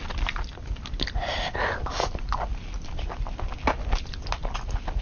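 Close-up wet eating sounds: a person chewing and smacking on a mouthful of rice and chicken curry eaten by hand, with many short sticky clicks and squelches.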